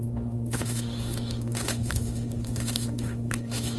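Rigid clear plastic trading-card holders clicking and scraping against one another as a stack is thumbed through by hand: a run of small, irregular ticks over a steady low hum.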